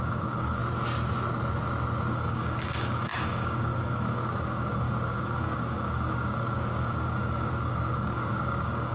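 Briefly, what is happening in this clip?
Steady low machine hum, with a few faint clicks as thin sandwich cookies are handled.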